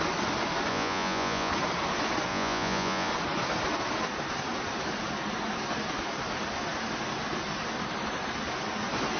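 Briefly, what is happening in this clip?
Small waterfall pouring into a rock pool: a steady, dense rush of falling and splashing water.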